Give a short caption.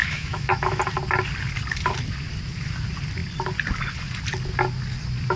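Water buffalo grazing.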